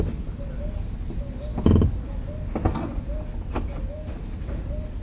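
Hands handling the plastic fuel pump module and its fittings in the fuel tank opening: a few sharp clicks and knocks, the loudest about one and a half seconds in. Behind them a faint short chirp repeats about three times a second.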